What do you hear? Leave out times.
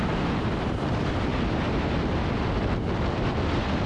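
2021 Yamaha XSR900's inline three-cylinder engine pulling.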